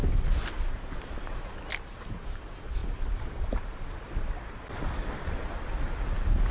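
Wind buffeting the microphone on an open boat: a low rumble that swells and drops, with a few faint clicks.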